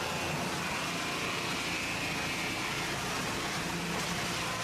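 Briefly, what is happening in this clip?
Wood sawdust machine running.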